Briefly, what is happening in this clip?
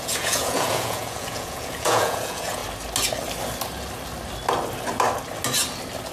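A slotted metal spoon stirring thick butter chicken gravy, freshly thinned with water, in a steel pot over a steady sizzle of the simmering sauce. A few sharp clinks of the spoon against the pot stand out.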